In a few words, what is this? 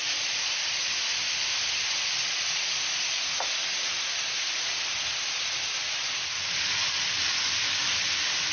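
model train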